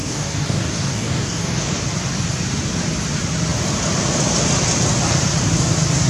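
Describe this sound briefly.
Steady outdoor background noise: a low rumble with an even hiss above it, no clear calls or knocks standing out.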